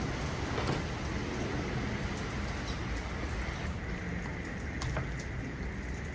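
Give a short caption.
Steady outdoor hiss with a few soft clicks and knocks as a snapper is gutted by hand on a wooden cutting board.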